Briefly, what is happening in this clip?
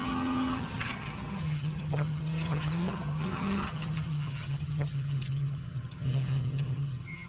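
Citroën Saxo VTS's 1.6-litre 16-valve four-cylinder engine heard from inside the cabin, driven hard through a slalom course: the revs climb and drop again and again through short bursts of acceleration, with tyres squealing in the turns.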